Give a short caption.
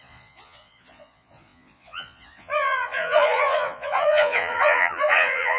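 Several dogs baying and howling together in long overlapping bursts.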